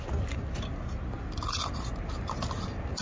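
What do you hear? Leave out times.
Scraping and handling noise with scattered small clicks over a low steady rumble, as someone moves around a car.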